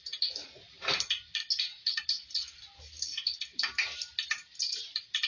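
Whole spices (cinnamon, cloves, green and black cardamom) frying in hot oil in a steel pot, crackling with irregular sharp pops several times a second.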